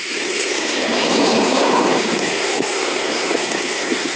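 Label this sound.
garden hose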